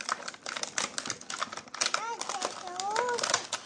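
Clear plastic toy packaging crinkling and crackling in quick, irregular clicks as it is handled and pulled open by hand. A child's short high-pitched vocal sounds come in about two and three seconds in.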